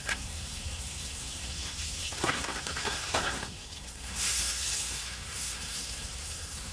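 Butter and oil sizzling on a hot flat-top griddle, with a few short knocks, and a louder swell of sizzle about four and a half seconds in as flour tortillas are laid into the melted butter.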